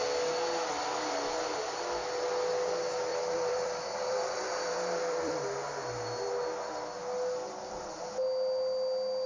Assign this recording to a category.
Soundscapes > Indoors